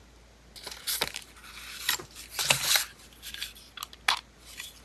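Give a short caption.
Close-miked paper and sticker handling for diary decorating: stickers peeled from their backing, sheets rustling, and light taps on paper.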